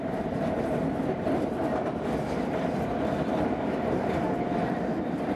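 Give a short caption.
London Underground train running along the track, heard from inside a carriage: a steady rumble of wheels on rail with scattered clicks over rail joints and a steady motor whine that edges slowly up in pitch.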